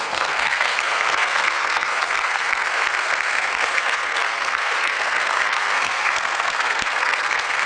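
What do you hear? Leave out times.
The last ringing note of the oud and tanbur dies away as the concert audience bursts into applause. The applause holds steady and strong.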